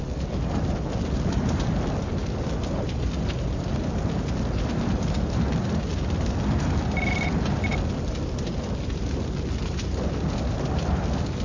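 A steady, loud low rumble with a hissing haze over it, and a few faint short high tones about six and a half seconds in.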